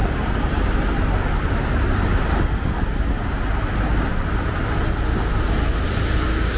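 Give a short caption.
Downtown city street traffic: cars passing in a steady low rumble.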